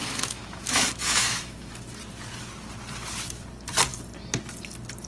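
Raw pork loin being turned over by hand on a metal sheet pan lined with paper towel: a few faint rubbing and rustling noises, the longest about a second in and a short one about four seconds in.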